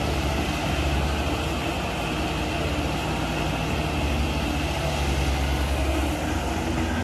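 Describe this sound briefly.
Caterpillar 320B excavator's diesel engine running steadily under working load as the machine swings a bucket of mud to the dump truck and back.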